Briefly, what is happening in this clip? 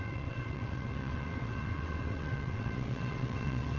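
BNSF diesel freight locomotive's multi-note air horn sounding the long, long, short, long grade-crossing signal.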